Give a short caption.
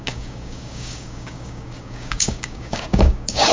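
Trading card pack wrappers being torn open and crinkled, with rustling and clicks as the cards are handled.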